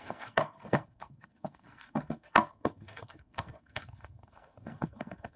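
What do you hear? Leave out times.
Cardboard box being opened and handled: flaps and lid scraping and sliding, with frequent taps and knocks.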